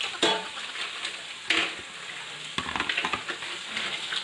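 Ground pork frying with minced garlic in oil in a metal wok, sizzling as it is stirred with a metal spoon that knocks and scrapes against the pan a few times.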